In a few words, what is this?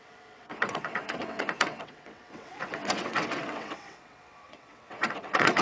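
clicking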